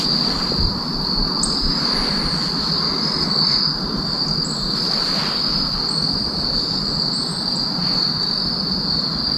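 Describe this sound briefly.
Insects trilling steadily: a continuous, thin, high-pitched drone that never lets up.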